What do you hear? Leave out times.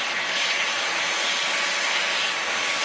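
Vacuum cleaner running through a hose, its brush attachment drawn over a dog's short coat, so the suction rushes and rubs and swells slightly with each stroke.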